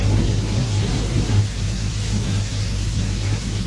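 Steady low rumble with a faint pulsing hum under an even hiss, with a faint click near the end.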